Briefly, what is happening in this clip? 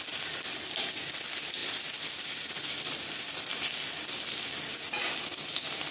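Boiled potato chunks frying in hot mustard oil in a metal kadai: a steady sizzle with scattered small crackles.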